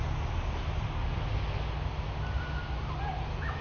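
Steady low background rumble with a faint even hiss; no distinct sound stands out.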